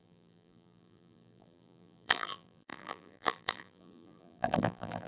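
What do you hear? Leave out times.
Unboxing handling noise from a camera lens box: a cloth lens pouch, cardboard box parts and paper leaflets rustling and sliding.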